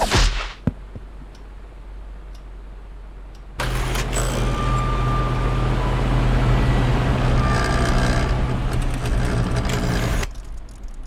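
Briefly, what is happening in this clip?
Old metal-caged electric desk fan running.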